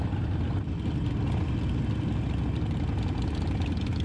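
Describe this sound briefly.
Harley-Davidson motorcycle V-twin engines idling steadily, warming up before a ride.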